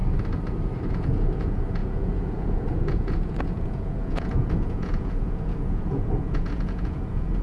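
Hyderabad Metro train running steadily along an elevated track, a continuous low rumble heard from inside the carriage, with a few faint clicks, the sharpest about halfway through.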